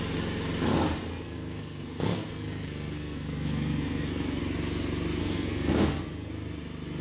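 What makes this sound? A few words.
scooter engine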